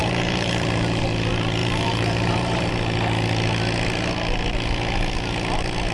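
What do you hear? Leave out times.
Small vintage Farmall farm tractor's engine running steadily at an even, low pitch as it pulls a weight-transfer sled at walking pace.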